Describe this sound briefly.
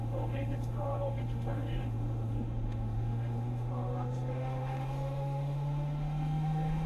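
Acura RSX Type-S's K20 2.0-litre four-cylinder engine heard from inside the cabin under track driving. It holds steady.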